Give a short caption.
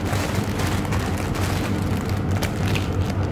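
Clear plastic bubble wrap crinkling and rustling as it is handled and pulled open, in irregular crackles.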